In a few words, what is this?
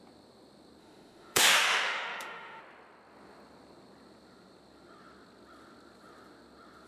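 gunshot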